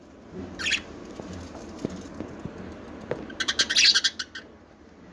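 Budgerigars chirping and chattering: a short burst about half a second in, then a louder run of rapid chirps about three and a half seconds in, with a few faint clicks between.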